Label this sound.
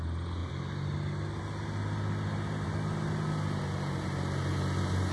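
garbage truck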